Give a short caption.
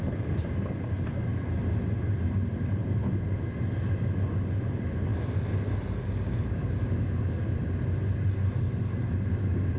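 Train running, heard from inside the passenger car: a steady rolling rumble with a low hum and a few faint clicks from the wheels.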